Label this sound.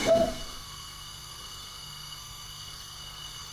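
clink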